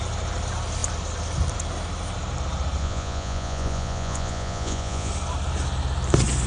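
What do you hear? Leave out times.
Diesel engine running steadily at a concrete pour, a constant low rumble typical of a concrete pump truck's engine driving the pump.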